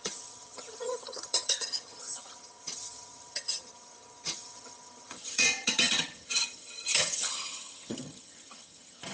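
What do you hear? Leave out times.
A metal spatula scraping and clinking against a stainless steel electric skillet as pancakes are flipped, in scattered short knocks.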